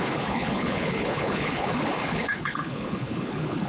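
Stream water flowing steadily over rocks. About two and a half seconds in come a couple of short metallic clinks.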